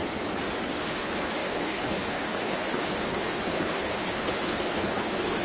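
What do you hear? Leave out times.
Strong wind rushing steadily through the treetops ahead of a hurricane's landfall, an even hiss with no gusts standing out.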